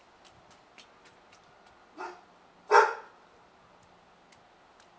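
A dog barking twice, a short bark a bit over two seconds in and a louder one about a second later.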